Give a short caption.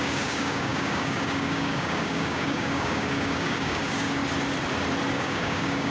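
Steady loud drone of industrial boiler plant machinery, an even rushing noise with a constant low hum.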